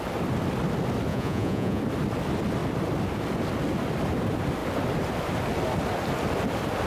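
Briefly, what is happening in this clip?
River rapids: whitewater rushing over rocks in a steady, unbroken rush.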